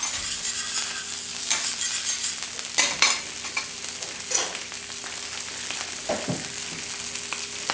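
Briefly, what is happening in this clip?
Food sizzling on a teppanyaki griddle, with many short clicks and scrapes of metal spatulas working it.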